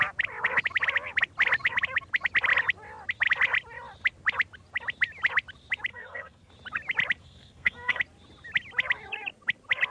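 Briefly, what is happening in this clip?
Recorded common quail calls, many birds calling over one another in fast, repeated notes.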